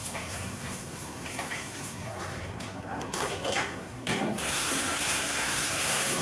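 Water running from a washbasin tap for about two and a half seconds, starting a little after four seconds in and stopping near the end, with short handling noises before it.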